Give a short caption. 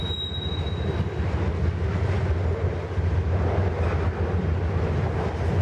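Loaded covered hopper cars of a freight train rolling past close by: a steady rumble and clatter of steel wheels on the rails.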